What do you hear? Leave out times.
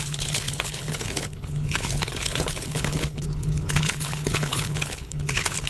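Hands crushing and crumbling reformed gym chalk blocks into powder.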